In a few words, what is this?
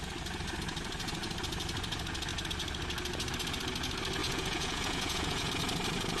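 diesel locomotive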